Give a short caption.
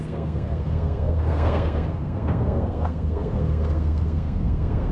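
Skis sliding and scraping over packed, tracked snow, with wind buffeting the microphone, as a skier unloads from a Doppelmayr detachable chairlift and skis away from the top terminal.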